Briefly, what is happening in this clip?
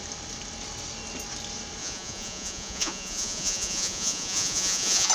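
Steady machine hum in a small room, with a few light clinks and knocks scattered through it as a metal spoon and an aluminium pot lid are handled over a cooking pot.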